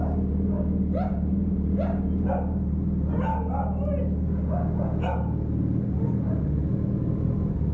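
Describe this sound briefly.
Suzuki Hayabusa motorcycle's inline-four engine idling steadily.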